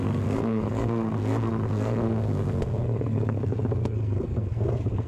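Motorcycle engine with a loud exhaust, blipped up and down repeatedly over a steady idle in the first couple of seconds, then running on.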